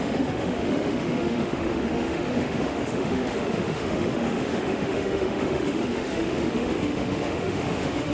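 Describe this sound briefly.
Freight train of open-top wagons passing close by, its steel wheels running over the rails in a steady, loud noise.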